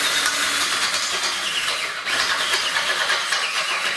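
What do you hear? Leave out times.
Handheld power drill boring a hole through square steel tubing, the bit cutting metal with a continuous grinding sound.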